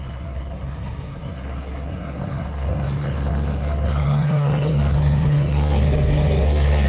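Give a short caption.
Cars passing on a nearby road: engine hum and tyre noise.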